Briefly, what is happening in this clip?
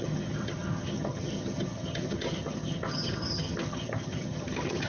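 Screwdriver driving in the screws of an inverter air-conditioner board's IPM module.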